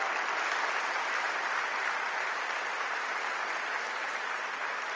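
Large audience applauding steadily, the clapping slowly fading toward the end.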